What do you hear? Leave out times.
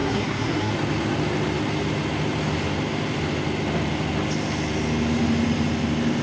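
Diesel engine of a JCB telescopic handler running steadily.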